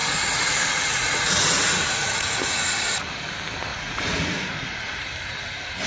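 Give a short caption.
Nevada Northern steam locomotive No. 40, built in 1910, venting steam while being warmed up.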